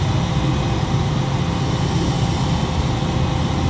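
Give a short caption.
ČD class 814 RegioNova diesel railcar idling at a standstill, a steady low engine hum.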